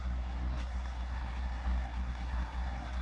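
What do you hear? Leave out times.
Siemens Desiro electric multiple unit pulling away.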